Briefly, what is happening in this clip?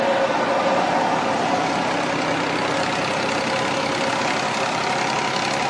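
Belt-driven wheat thresher running steadily, powered by an Al-Ghazi tractor's diesel engine, the engine and the thresher's drum and belts making one continuous mechanical din.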